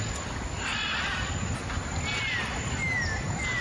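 Outdoor ambience: a steady low rumble like wind on the microphone, with a few brief distant calls of voices and some short sliding chirps.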